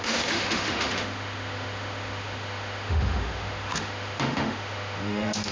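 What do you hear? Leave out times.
Metal automatic-transmission parts, clutch drums, steel plates and gears, being handled.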